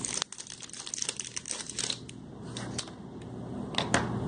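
Packaging crinkling and rustling as small marker-style makeup pens are handled, with a few sharp clicks.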